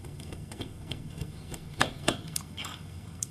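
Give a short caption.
Small Phillips screwdriver backing out the tiny bottom-case screws of a Samsung Chromebook laptop: irregular light clicks and ticks of the bit, screws and metal case, heard over a low steady hum.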